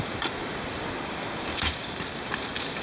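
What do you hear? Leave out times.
A pick struck repeatedly into the dirt and the roots of a wild tamarind tree, busting the roots: about eight sharp strikes at uneven intervals.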